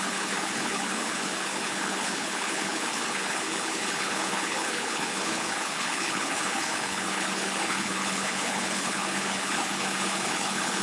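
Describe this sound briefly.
Milkotek-Hommak yogurt filling machine running: a steady motor hum over an even hiss.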